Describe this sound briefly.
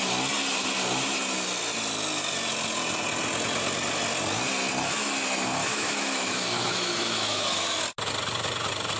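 LML Vespa Select 2 scooter's two-stroke single-cylinder engine running just after starting on the first kick, its carburettor and air filter freshly cleaned.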